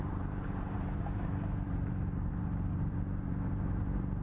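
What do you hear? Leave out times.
Car engine and tyre noise while cruising on a freeway: a steady, loud low drone whose engine note shifts in pitch a few times as speed and load change.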